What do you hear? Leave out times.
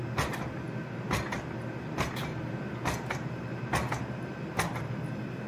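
Fly press with fullering dies striking hot steel as the dragonfly's tail is drawn out.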